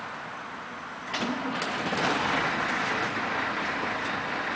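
Inside a 1996 Scania CN113CLL city bus standing at a stop: a low hum, then two sharp clunks a little over a second in, followed by a louder, steady rushing noise.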